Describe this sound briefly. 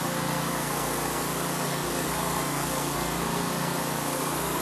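Pressure washer running steadily, its motor and pump droning without a break under the hiss of the high-pressure water jet striking concrete.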